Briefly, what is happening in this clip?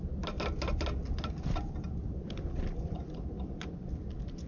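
Great spotted woodpecker pecking at food on a feeder: irregular sharp taps and knocks, with a few short high bird chirps.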